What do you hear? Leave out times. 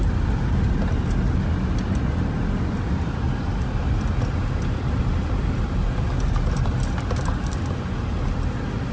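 Car engine and road noise heard from inside the cabin while driving: a steady low rumble.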